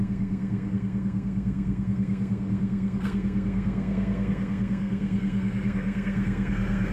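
Idling vehicle engines giving a steady low drone. A deeper bass rumble swells in the last few seconds.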